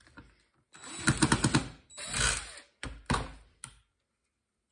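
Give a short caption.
Cordless impact driver running against a wooden board in several short bursts, each a fast rattling clatter.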